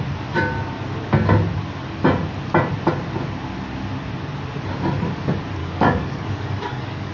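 Steel truck wheel centre plate knocking and clinking against the rim barrel as it is handled and fitted: a handful of sharp metal knocks with brief ringing, the loudest about five and a half seconds in.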